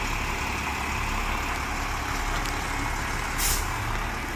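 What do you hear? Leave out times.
Front-loader garbage truck's diesel engine running steadily, with a dozen or so sharp metal knocks and clunks as its forks work up to a dumpster.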